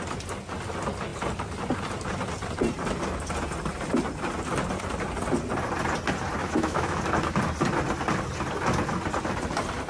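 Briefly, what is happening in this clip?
Light rain pattering with a dove cooing, and occasional knocks of a wooden spoon stirring thick rice soup in an aluminium pot.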